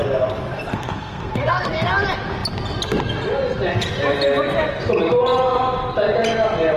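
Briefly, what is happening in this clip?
A basketball being dribbled and bounced on a wooden gym floor during a game, with players' and onlookers' voices over it, echoing in the large hall.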